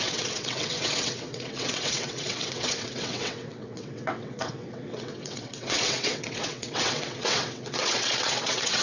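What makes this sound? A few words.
plastic bag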